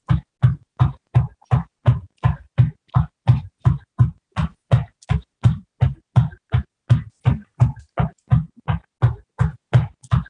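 Feet thudding on a rug-covered floor in a steady rhythm of about three to four landings a second during high knees in place.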